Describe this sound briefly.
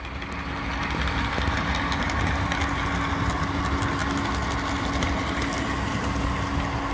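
Model 44 class diesel locomotives running on a model railway: a steady hum, with faint clicks from the track.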